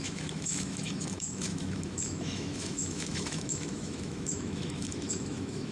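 Short high chirps from a small creature, repeating regularly about every three quarters of a second, over a steady low outdoor rumble, with one sharp crack about a second in.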